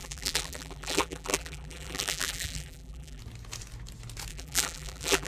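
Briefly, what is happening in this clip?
Foil trading-card pack wrappers being torn open and crumpled by hand, in repeated crinkling bursts with short pauses between.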